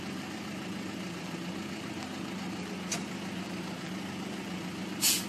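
Helisport CH-7 Kompress helicopter's engine idling with a steady low hum while the rotor turns slowly at ground idle. A faint click comes about three seconds in, and a brief, louder hiss a little after five seconds.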